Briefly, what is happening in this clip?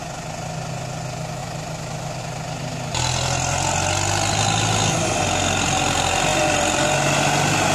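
Kubota farm tractor's diesel engine running as it pushes soil with a front dozer blade.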